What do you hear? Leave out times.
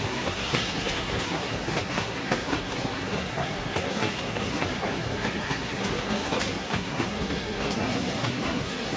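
A container freight train hauled by an electric locomotive rolls past close by, its wheels clattering over rail joints.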